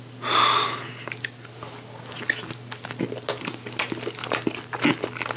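Close-up chewing and biting of a slice of thin-crust cheese pizza: many small, irregular crisp crunches. A short breathy hiss comes about half a second in, before the crunching starts.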